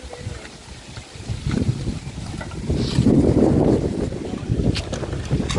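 Wind buffeting the microphone: an irregular low rumble that swells in the middle and then eases, with a few sharp clicks near the end.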